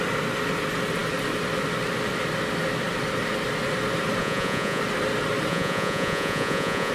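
Steady electric fan whir with a constant thin hum from a 1500-watt ceramic space heater running off a solar battery bank's inverter, drawing about 890 watts.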